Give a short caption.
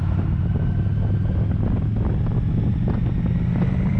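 Motorcycle engine pulling under acceleration.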